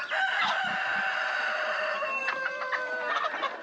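A rooster crowing: one long crow of about three seconds, its pitch sagging toward the end.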